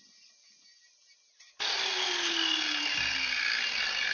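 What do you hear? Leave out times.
Angle grinder grinding the dross off the plasma-cut edge of quarter-inch steel plate.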